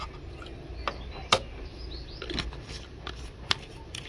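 Plastic bottle and cap of cresol soap solution being handled, with faint rubbing and a few sharp plastic clicks, the loudest about one and a half seconds in, as the cap is put back on.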